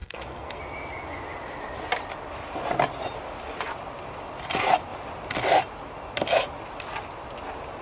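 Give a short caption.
A large knife chopping on a wooden cutting board, cutting fresh herbs and green chillies. Irregular chops come first.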